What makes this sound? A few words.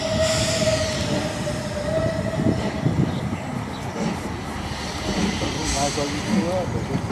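steam locomotive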